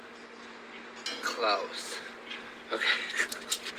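Metal grill tongs clicking and clinking several times near the end, with brief wordless voice sounds before them.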